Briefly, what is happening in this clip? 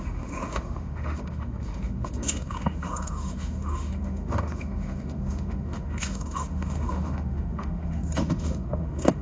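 Close-miked chewing and biting of McDonald's fast food, a chicken nugget among it: many small mouth clicks.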